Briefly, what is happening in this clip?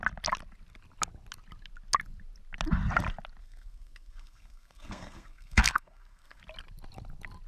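Underwater sound picked up by a diver's camera: gurgling and sloshing water and bubbles over a low rumble, with scattered sharp clicks and knocks.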